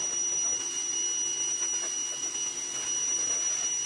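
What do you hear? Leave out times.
Greenworks 2000 PSI electric pressure washer running with a steady high whine while its wand sprays a constant hissing jet of water against a pickup truck's body.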